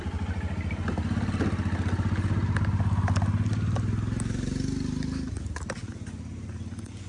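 Motorcycle engine running, growing louder for a few seconds and then easing off to a quieter, steady running about five and a half seconds in, with a few light clicks.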